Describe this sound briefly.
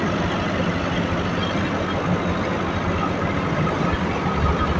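Tractor-powered wheat thresher running steadily while wheat is fed into it: a low engine drone under the noisy whir of the threshing drum and fan.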